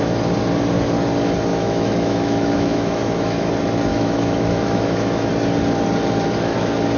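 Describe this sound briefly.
25-horsepower Honda petrol engine of a Jo Beau M500 wood chipper running just after starting.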